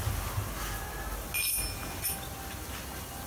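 A short, bright clink about one and a half seconds in, followed by a fainter one half a second later, over a low steady rumble.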